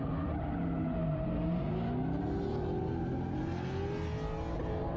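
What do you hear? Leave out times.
Drift car engine heard from inside the cabin on a drift run. The revs sweep up and down over and over as the throttle is worked, under tyre squeal.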